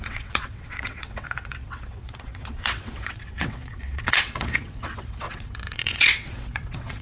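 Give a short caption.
Hard plastic parts of an Optimus Primal action figure clicking and snapping as they are turned and bent into place by hand.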